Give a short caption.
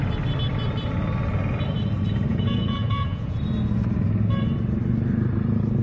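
Busy street traffic: motor vehicles and motorbikes running steadily.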